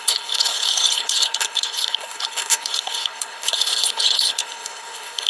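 Wooden rolling pin rolling out dough on a starch-dusted wooden board, with scattered light taps and clicks as the pin and hands work the dough, over a faint steady hum.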